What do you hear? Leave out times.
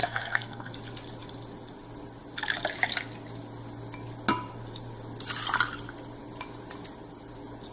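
Cucumber juice poured from a ladle into glasses of ice.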